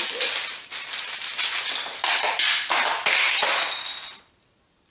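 Clear plastic parts bag crinkling and crackling as it is handled and opened, with small taps and clicks. The sound cuts off abruptly to dead silence a little past four seconds in.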